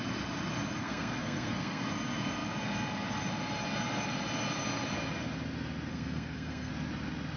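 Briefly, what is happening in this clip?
Heavy road-construction machinery, its diesel engine running steadily.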